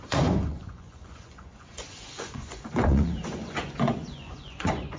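A car door shutting with a loud thump, then clunks and clicks as the BMW E30's hood is lifted open, with a few short squeaks.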